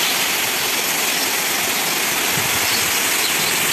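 Heavy rain falling in a dense, steady hiss, with a brief low thump about two and a half seconds in.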